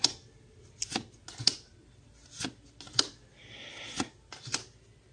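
Pokémon trading cards being flipped through by hand, each card slid off the stack and moved to the other side with a soft snap of card stock. About a dozen faint clicks and slides come at uneven spacing, roughly one every half second.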